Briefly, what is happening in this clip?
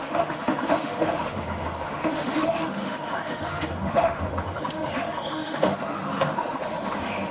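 A pan of thin fish curry gravy simmering and bubbling steadily, with a few light clicks and scrapes of a metal spatula stirring it.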